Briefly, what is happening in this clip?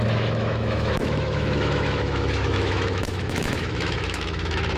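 Propeller aircraft's piston engines running loud and steady.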